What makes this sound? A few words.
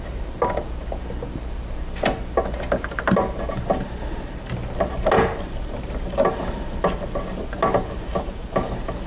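screw fastening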